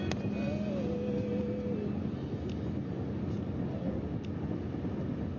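Steady road and engine noise heard from inside a car travelling at highway speed. A faint held tone rises above it for a couple of seconds near the start.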